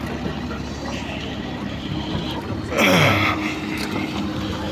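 Outdoor car-lot background: a steady low hum of vehicles and distant activity. About three seconds in comes a loud, sudden, short sound that drops in pitch.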